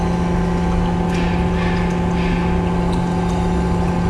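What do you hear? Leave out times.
Water-cooling test rig's circulating pump running with a steady hum, with water flowing through the hoses and pouring into the reservoir tank.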